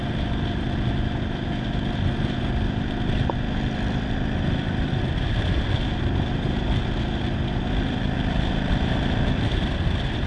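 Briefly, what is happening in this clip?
1991 Yamaha Virago 750's air-cooled V-twin, converted to a single carburettor and running poorly, running steadily while the motorcycle is ridden.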